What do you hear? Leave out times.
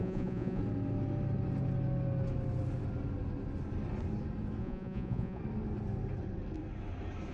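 Mercedes-Benz Citaro single-deck bus heard from inside the passenger saloon: its engine and drivetrain run steadily, the engine note shifting up and down.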